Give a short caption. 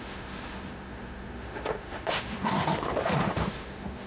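Atlas U36C HO-scale model diesel locomotives running under DCC, their motors giving a steady low hum.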